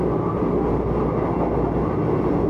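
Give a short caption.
Kintetsu 1031 series electric train running steadily at speed, heard from inside the car: a loud, even rumble of wheels on rail with a thin, steady whine above it.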